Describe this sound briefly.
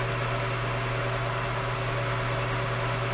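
Enco metal lathe running steadily at about 578 RPM with a steady low hum, while the tool turns down the shank of a drill bit held in a 5C collet.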